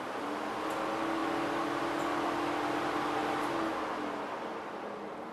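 A car's electric engine-cooling fan comes on during a key-on engine-off self-test, spinning up to a steady whirring hum and then winding down over the last couple of seconds.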